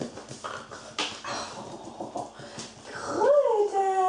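A Labrador puppy's claws clicking and scrabbling on a tiled floor as it grabs a toy and dashes off with it. Near the end comes one long, loud, high-pitched whine that rises and then slowly falls.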